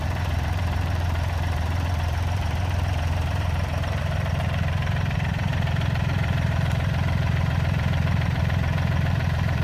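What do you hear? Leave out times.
Fendt 240S tractor's diesel engine idling steadily with an even low hum.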